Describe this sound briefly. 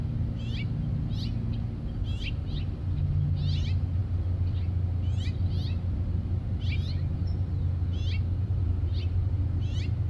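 Small birds chirping.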